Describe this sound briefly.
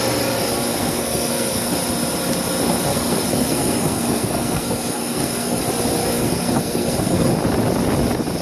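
Walk-in freezer condensing unit running steadily, its compressor and condenser fan making a loud mechanical hum, while the compressor is being topped up with oil after an oil-pressure failure caused by low oil.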